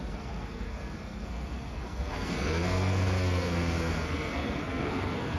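A small SUV pulls away and drives past over the level crossing, its engine rising in pitch as it accelerates and its tyres hissing on the brick paving, loudest about three seconds in.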